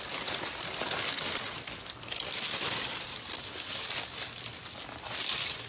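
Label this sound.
footsteps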